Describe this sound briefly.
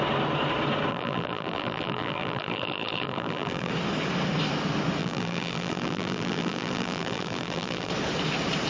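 Steady rumbling noise of a car engine running.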